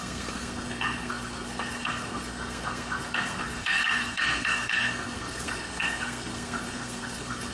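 Light clinking and tapping of kitchenware, repeated short clinks that ring at the same pitch, with a quick run of louder clinks about halfway through, over a faint steady hum.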